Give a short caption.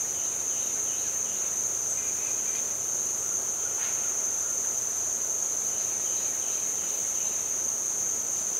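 Steady high-pitched insect trill.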